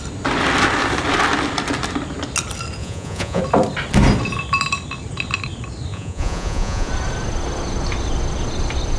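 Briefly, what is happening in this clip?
Glass clinking as things are moved about inside an open refrigerator.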